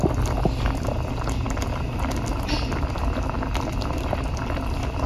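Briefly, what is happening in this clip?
Creamy chicken and spinach sauce simmering in a stainless steel pot: a steady, soft bubbling with many small pops, over a low steady hum.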